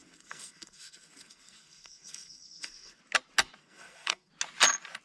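A carbon-barrelled hunting rifle being handled: soft rustling, then a string of sharp clicks and knocks in the second half. A faint thin high whistle sounds for about a second near the middle.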